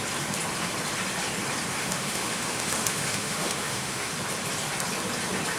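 Open wood fire crackling: a steady hiss with scattered sharp pops and snaps from the burning sticks.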